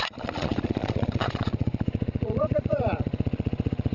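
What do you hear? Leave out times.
Enduro dirt bike engine running unevenly under throttle on a rough trail.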